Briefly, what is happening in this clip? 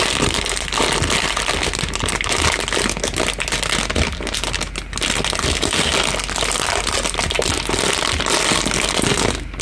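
Clear plastic film wrapper crinkling and crackling in uneven bursts as it is pulled and peeled off a block of soft clay.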